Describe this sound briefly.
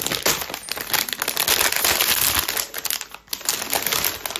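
Plastic snack packaging crinkling: a bag of individually wrapped chocolate biscuits is handled and opened, and the wrapped pieces spill out, with an irregular run of crackles and rustles.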